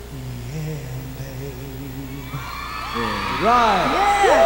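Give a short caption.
Male vocal group singing a cappella in harmony.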